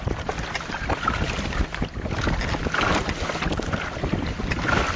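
Wind buffeting the microphone in a heavy rumble, with choppy water slapping and splashing against a wooden rowboat's hull in surges every second or so as it is rowed into a headwind.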